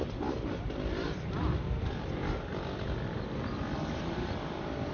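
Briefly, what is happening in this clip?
Distant dirt-bike engines revving.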